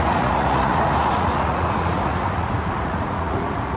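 Outdoor background: a steady rush of noise that slowly fades, with a cricket chirping faintly in a regular rhythm of about three chirps a second.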